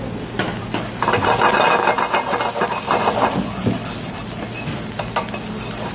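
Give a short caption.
Chopped onion sizzling in oil in a frying pan, with wooden chopsticks stirring and scraping it across the pan.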